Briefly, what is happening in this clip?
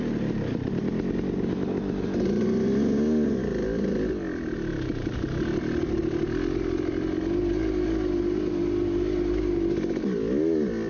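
Dirt bike engine running under way on a trail, its pitch rising and falling repeatedly as the throttle is opened and closed, with several sharp revs up and back down.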